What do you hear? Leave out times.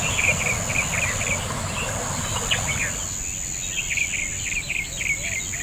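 Jungle ambience: a steady high-pitched insect drone with birds chirping and calling all through.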